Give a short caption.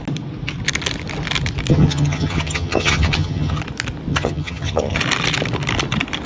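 Foil-lined plastic snack bag crinkling and crackling as it is handled and torn open by hand.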